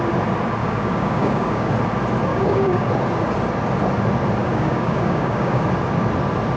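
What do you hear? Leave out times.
SEPTA Silverliner IV electric multiple unit running along the tracks, heard from inside the car: a steady rumble of wheels and running gear with a faint steady whine.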